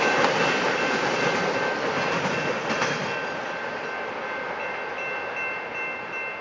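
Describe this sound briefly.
Freight train cars, covered hoppers and tank cars, rolling past at speed with steel wheels on rail.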